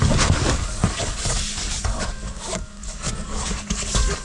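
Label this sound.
window sunshade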